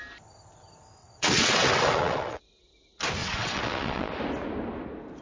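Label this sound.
rifle gunshot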